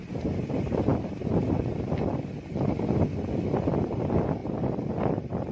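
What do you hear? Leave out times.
Wind buffeting the microphone of a camera moving along with cyclists, a gusty rumble that rises and falls.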